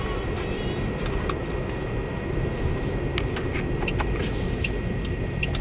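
Pontiac G6 GT heard from inside the cabin, rolling slowly: a steady low engine and road rumble. Light ticks come through the rumble, more often and more regularly in the second half.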